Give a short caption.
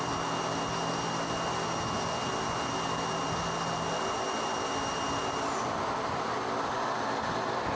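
CNC vertical machining center milling a slot in a metal receiver under flood coolant: a steady machine noise with coolant spray hiss and a thin high whine.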